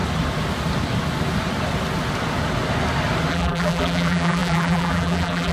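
Rice husk powder biomass burner firing at full flame: a steady roar of burning fuel and air blower with a low hum underneath.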